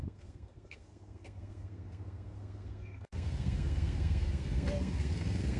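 Road traffic: a motor vehicle's engine rumbling as it passes on the street. The sound drops out for an instant a little past halfway and comes back louder.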